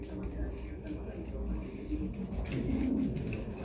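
Two dogs, a husky-type dog and a pug, growling in play as they tug at a stuffed toy monkey, the loudest low growl about three seconds in.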